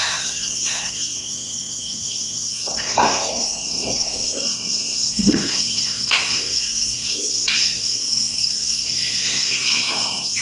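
Steady high-pitched chirring of insects, crickets by the sound of it, running throughout, with a brief low thump a little before the middle and two sharp clicks about six and seven and a half seconds in.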